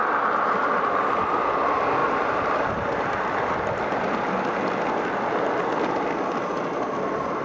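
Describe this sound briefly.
Model railway diesel multiple unit in British Rail blue running on the layout's track: a steady rumble of wheels on rail with a faint motor whine, fading steadily as the train moves away.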